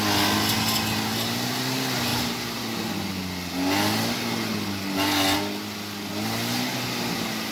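Lada Niva's four-cylinder petrol engine revved hard again and again, its pitch rising and falling about five times, as it strains to drive the car off a rock. The car is beached on the rock in mud and makes no headway.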